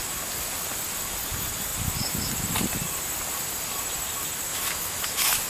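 Steady high chirring of crickets, with uneven footsteps on a dirt path in the middle and a couple of short sharp clicks near the end.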